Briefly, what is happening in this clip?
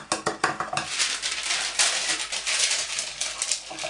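Parchment paper crackling and rustling as it is folded and pressed into a baking pan, with frequent knocks and clatter from the pan being handled.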